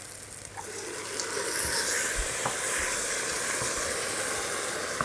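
Tomato paste and peeled tomatoes sizzling in a pot of sautéed vegetables as they are stirred with a wooden spoon. The hiss builds about a second in and holds steady, with a few light knocks and a slightly louder one near the end.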